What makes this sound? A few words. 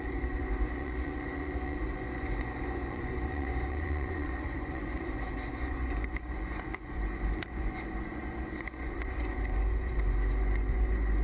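car engine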